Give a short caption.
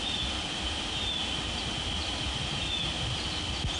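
Pond-side insect chorus: a steady high drone, with short bird chirps scattered through it and a low rumble underneath.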